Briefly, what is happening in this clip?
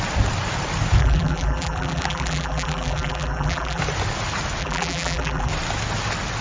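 Steady light rain falling.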